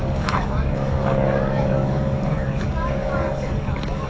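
A steady, even mechanical hum like an idling engine runs under faint distant voices of players and spectators calling out, with a single sharp snap about half a second in.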